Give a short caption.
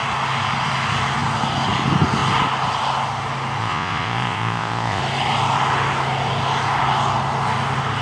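New Holland CX8040 combine harvester working in standing wheat: a steady engine drone with the running hum of its machinery.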